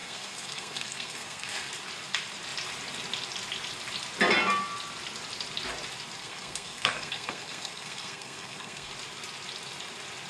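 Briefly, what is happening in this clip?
Fried potatoes and bacon sizzling steadily in a cast-iron pan. Sharp knocks and clanks cut through it.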